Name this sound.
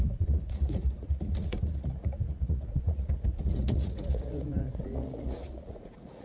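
knocking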